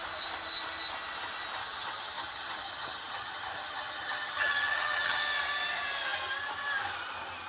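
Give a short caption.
Ridgid R8604 18V cordless compact band saw.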